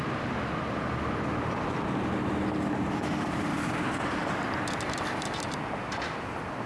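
Fire vehicle's engine running as it passes: a steady low rumble that grows louder to about three seconds in, then eases off.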